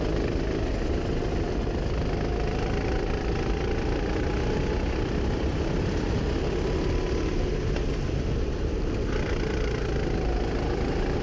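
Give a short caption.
Go-kart engine running hard on a lap, heard from on board, its pitch rising and falling with the throttle.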